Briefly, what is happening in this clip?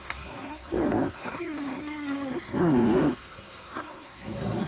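Rhinoceros calling over and over.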